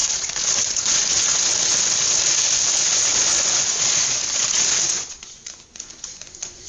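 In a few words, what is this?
plastic wrapping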